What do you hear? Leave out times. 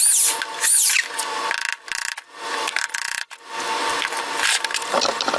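Short bursts of a cordless drill running and sharp hammer taps driving small copper nails through metal mesh into a wooden box, broken up by sudden breaks.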